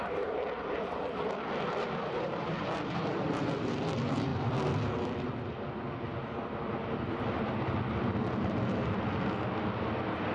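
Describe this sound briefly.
Jet noise from an F-22 Raptor's twin Pratt & Whitney F119 turbofan engines as the fighter manoeuvres in a flying display.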